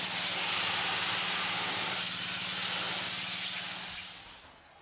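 Pressure washer running: a steady low motor hum under the hiss of the high-pressure spray striking the pool's side wall, fading out about four seconds in.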